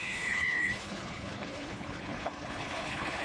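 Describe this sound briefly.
Kitten meowing several times in high-pitched calls.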